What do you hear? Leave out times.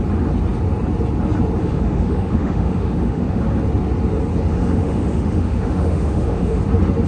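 Tokyo Monorail car running at speed, heard from inside the cabin: a steady low rumble with a constant mid-pitched hum.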